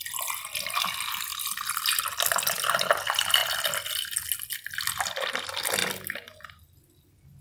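Cucumber juice poured in a steady stream into a glass of ice cubes, splashing as it fills the glass; the pour trails off and stops about six seconds in.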